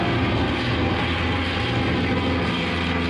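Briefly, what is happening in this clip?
Piston-engine propeller aircraft running steadily.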